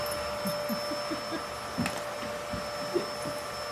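Dyson vacuum cleaner running with a steady high whine, with a sharp knock about two seconds in.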